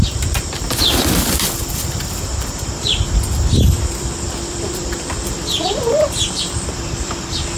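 Backyard hens at the coop's pop door: a brief flurry of wing flaps and knocks about a second in, then a few short, soft hen calls and some brief high chirps.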